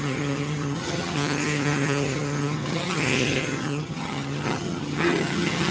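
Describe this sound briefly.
Several motocross dirt bikes racing, their engines buzzing and revving up and down as riders accelerate and back off over the jumps. Bikes grow loud as they pass close a few times.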